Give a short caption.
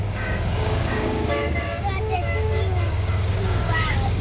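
Golf cart horns beeping in short, repeated toots, often in pairs, amid people's voices calling out, over a steady low rumble of moving carts.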